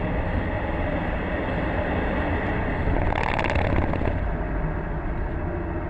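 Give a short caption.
Cabin noise of a 2011 Subaru WRX at speed on a wet track: its turbocharged EJ255 flat-four runs steadily under the road and tyre noise.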